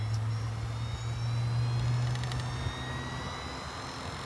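Hard drive spindle motor spinning a lawnmower blade fixed to the drive, as it spins up: a steady low hum with a thin whine that slowly rises in pitch.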